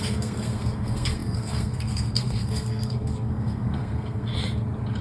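A black cat chewing raw meat off a plastic sheet, heard as faint soft clicks and crinkles over a steady low background hum.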